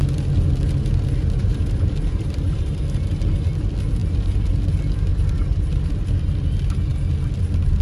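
A car driving on a wet road, heard from inside the cabin: a steady low road and engine rumble with tyre noise.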